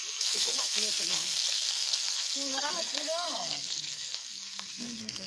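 Snakehead fish steaks sizzling in hot oil in a metal wok, with a few clicks of a metal slotted spoon turning them. The sizzle grows louder about half a second in and dies away near the end.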